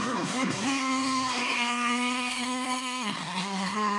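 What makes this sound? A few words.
RC boat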